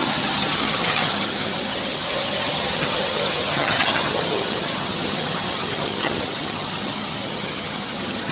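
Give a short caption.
Steady rushing hiss of fast-flowing floodwater.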